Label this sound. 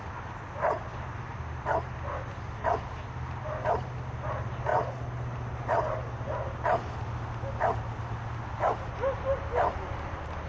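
dog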